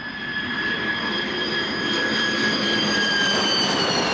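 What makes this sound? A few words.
jet engine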